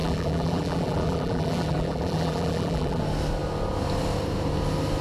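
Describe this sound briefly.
Outboard motor running steadily at cruising speed, with water rushing past the hull.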